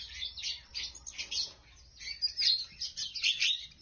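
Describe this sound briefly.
Young male olive-backed sunbird, still in green plumage, singing: a fast, continuous stream of high, sharp chirps and twitters.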